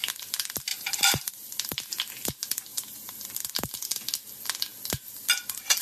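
Mustard, fenugreek and cumin seeds frying in hot oil in a pan: a steady sizzle with irregular sharp pops and crackles, several a second, as the mustard seeds splutter. Near the end, chopped ginger is tipped into the oil and the sizzle briefly grows.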